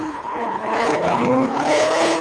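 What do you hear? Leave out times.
Ford Mustang GT's 5.0 V8 revving hard during donuts, its pitch rising and falling again and again as the rear tyres spin and squeal on the pavement.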